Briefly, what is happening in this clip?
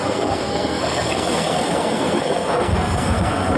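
Wind buffeting the microphone of a camera on a moving bicycle, mixed with road and traffic noise.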